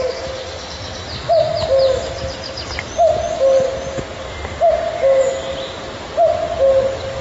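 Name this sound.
cuckoo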